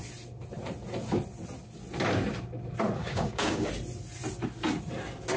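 Scattered knocks, rustles and scrapes of heavy electrical cable being handled and pulled through the joists by hand.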